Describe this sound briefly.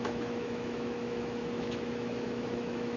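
Steady machinery hum aboard ship.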